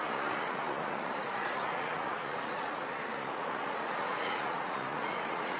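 Steady wash of distant city noise, traffic heard from high above the rooftops, with a few faint high chirps about three and a half and four and a half seconds in.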